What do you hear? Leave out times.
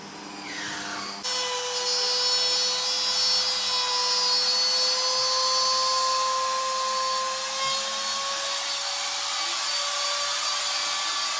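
Corded electric drill drilling.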